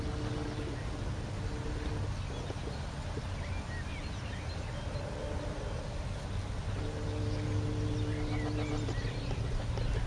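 Outdoor pond-side ambience with wind rumbling on the microphone and a few faint bird chirps. A steady low two-note hum from an unseen source comes and goes three times, the longest stretch near the end.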